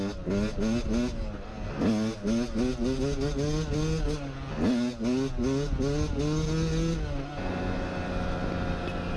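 Yamaha dirt bike engine accelerating hard. Its pitch climbs, drops and climbs again three times, like upshifts through the gears, then settles into a steadier note near the end.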